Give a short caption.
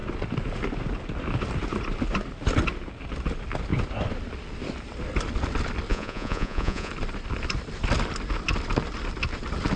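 Mountain bike descending a rocky trail at speed: tyres crunching over loose rock and the bike rattling and clattering with dense, irregular knocks, over a constant low rumble of wind on the microphone.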